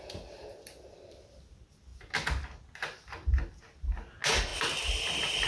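Small clicks and taps of screws and a screwdriver being handled on the TV's sheet-metal back frame, sparse and light. About four and a half seconds in there is a sharp knock, followed by a faint steady high-pitched sound.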